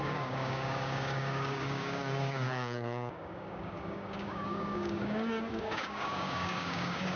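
Rally cars at speed on a gravel stage. One car's engine climbs in pitch under hard acceleration, then falls away abruptly about three seconds in. From about four and a half seconds in, the next car's engine rises as it comes in.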